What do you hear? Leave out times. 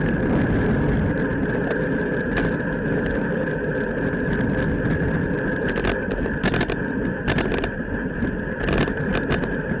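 Steady, loud rush of wind buffeting a camera mounted low on a road racing bicycle, mixed with tyre and road noise from the bike riding at speed in a pack.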